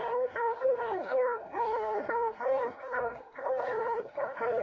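A pack of hunting hounds barking at a treed bear, several dogs overlapping at about three barks a second, each bark dropping in pitch.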